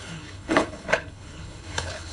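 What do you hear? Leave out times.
Scattered light clicks and knocks, about six in all, from small wooden toy and flat-pack board pieces being handled and set down.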